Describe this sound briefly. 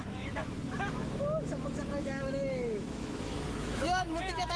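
A string of motorcycles passing at speed one after another, their engines revving, each one's pitch rising and falling as it goes by.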